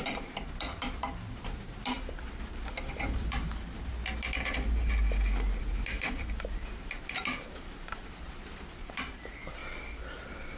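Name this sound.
luggage scale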